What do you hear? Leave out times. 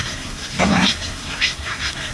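Australian Shepherd and Parson Russell Terrier dogs panting and scuffling as they romp in snow.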